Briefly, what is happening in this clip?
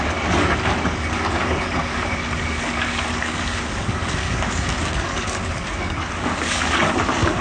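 Komatsu PC200 excavator's diesel engine running steadily as it loads broken rock into a dump truck.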